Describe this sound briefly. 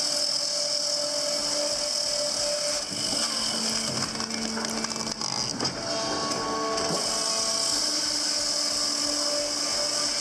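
Firewood processor running, its ram pushing log sections through a multi-blade splitting wedge. A steady high whine sits over the machine noise.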